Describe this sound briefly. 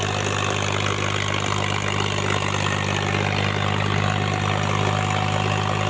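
Massey Ferguson tractor's diesel engine running steadily under load while pulling a disc harrow through sandy soil.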